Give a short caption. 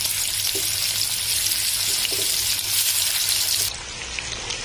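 Slices of battered colocasia-leaf roll deep-frying in hot oil in a kadhai.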